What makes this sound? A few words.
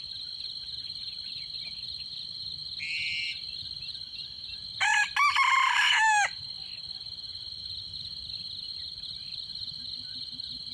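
rooster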